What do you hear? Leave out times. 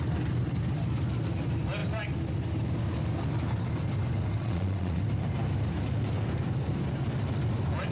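Several dirt-track modified race cars running their V8 engines hard together through a turn, a steady, loud, low engine drone.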